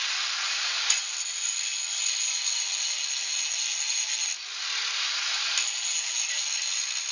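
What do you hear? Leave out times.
Electric angle grinder running with a steady high whine.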